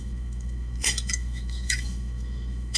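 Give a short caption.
Metal clicks and snaps of a pair of vise grips (locking pliers) being worked by hand.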